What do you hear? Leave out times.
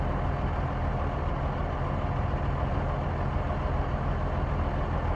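A vehicle engine running steadily at an even speed, a low drone with no revving or change in pitch.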